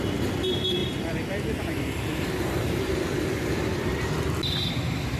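Outdoor street traffic: a steady rumble of passing vehicle engines, with two short high-pitched horn toots, one about half a second in and one near the end.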